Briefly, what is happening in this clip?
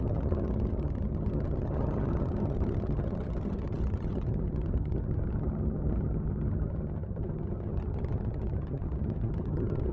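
Falcon 9 rocket's first stage, its nine Merlin engines firing during ascent.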